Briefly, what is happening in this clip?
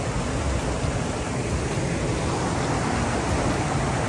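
Small rocky stream rushing over little cascades: a steady, even rush of water.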